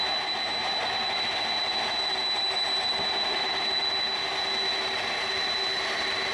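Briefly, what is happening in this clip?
Boeing 747 freighter's four jet engines running as it taxis onto the runway: a steady jet whine.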